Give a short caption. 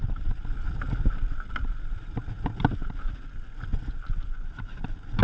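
Mountain bike descending a dirt singletrack: steady wind buffeting on the camera microphone and tyres rumbling over the dirt, with frequent rattles and knocks from the bike over bumps.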